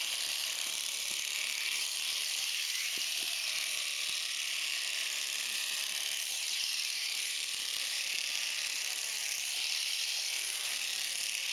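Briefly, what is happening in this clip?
Electric shearing handpiece running steadily as its cutter works through alpaca fleece, a continuous high buzz.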